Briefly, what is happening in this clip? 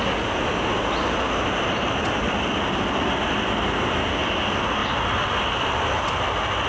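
Boeing 787-8 Dreamliner's turbofan engines on final approach.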